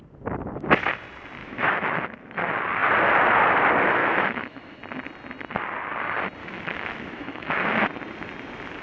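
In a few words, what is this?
wind noise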